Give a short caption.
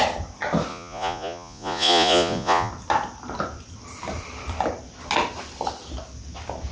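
A golden retriever and a puppy scuffling at close quarters: scattered sharp clicks and knocks of mouths, teeth and paws, with low dog grumbles.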